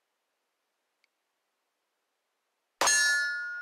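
A single Taurus G2C 9mm pistol shot about three seconds in, sudden and loud, followed by a metallic ringing of several tones that dies away over about a second.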